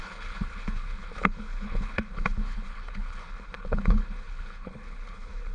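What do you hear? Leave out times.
Kayak paddled down a shallow river rapid: river water rushing and splashing around the hull, with repeated sharp splashes of paddle strokes over a steady low rumble.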